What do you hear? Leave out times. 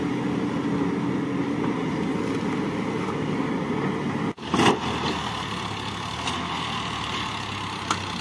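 Heavy diesel engine running steadily.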